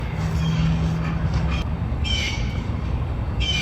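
A bird calling twice, two short calls about a second and a half apart, over a faint low hum that stops before the calls.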